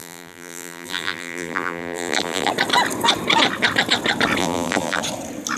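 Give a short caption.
Ducks and chickens feeding at a trough: bursts of quick pecking and dabbling clicks.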